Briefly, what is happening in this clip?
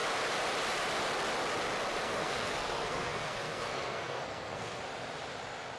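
English Electric Lightning's Rolls-Royce Avon turbojet running at high power with reheat lit on the upper engine: a loud, steady jet noise.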